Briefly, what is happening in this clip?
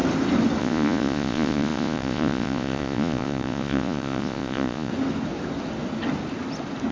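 Hythe Pier Railway's narrow-gauge third-rail electric train running away along the pier with a steady rumble. Its wheels click irregularly over the rail joints, and the sound slowly fades as it draws off.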